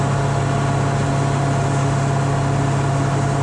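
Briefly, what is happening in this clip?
Gehl 100 grinder-mixer running off a John Deere tractor, grinding grain for cattle feed: a loud, steady machine hum with a constant tone that never changes.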